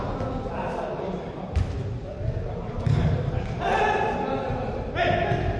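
Football kicked on an indoor artificial-turf pitch: two sharp thuds about one and a half and two and a half seconds in, echoing round the sports hall, the second louder. Players shout to each other through the rest of it.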